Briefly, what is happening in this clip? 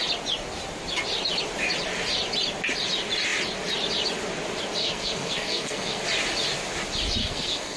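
Small birds chirping in a steady, dense chorus of short high chirps, with a few sharp clicks.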